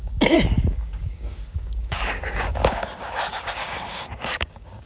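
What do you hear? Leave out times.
A person breathing hard close to the microphone, with rustling and bumps as the phone is moved about, over a low rumble of wind on the microphone.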